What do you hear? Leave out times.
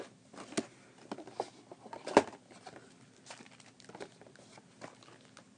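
Crinkling and crackling of a small plastic-foil lens-cleaning wipe packet being handled in the hands, with scattered sharp crackles.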